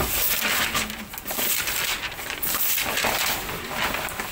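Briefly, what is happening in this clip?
Pages of a Bible being leafed through: faint, irregular rustles and flicks of thin paper.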